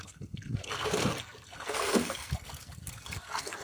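Seawater splashing and trickling as a swimmer in the water moves against the side of a small boat.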